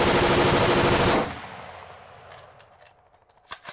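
A long, unbroken burst of rapid gunfire that stops about one and a half seconds in, its echo dying away over the next second. Two sharp clicks come near the end.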